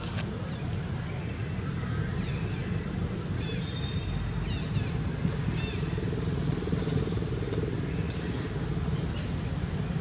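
Steady low outdoor background rumble, with a few faint high chirps between about four and six seconds in. The sound drops out for a moment near the end.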